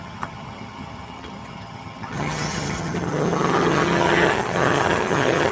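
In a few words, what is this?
leaf blower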